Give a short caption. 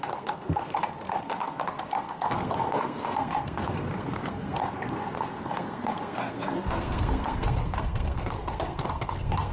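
Horses' hooves clip-clopping at a walk on a paved village street, a steady run of hoof strikes throughout, with people talking in the background.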